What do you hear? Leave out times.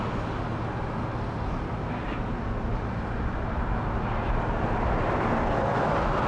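Road traffic: cars passing along the street, their tyre and engine noise swelling and fading over a steady low hum.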